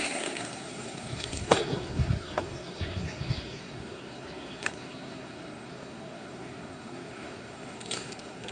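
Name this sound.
fishing reel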